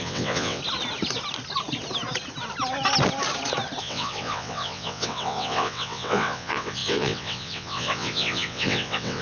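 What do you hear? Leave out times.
Chickens clucking, mixed with flurries of wing flapping and scuffling as birds are grabbed by hand in the pen.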